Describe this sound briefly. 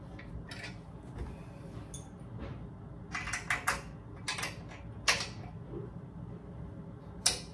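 Metal clicks and clinks of bolts, washers and nuts being fitted by hand on a steel pull-up bar frame, coming irregularly.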